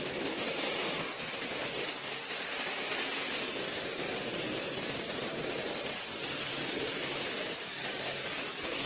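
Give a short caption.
Pressure-washer foam cannon spraying foam in a continuous loud, even hiss, with a steady hum underneath.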